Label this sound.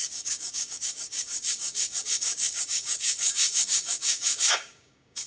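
sponge scrubbing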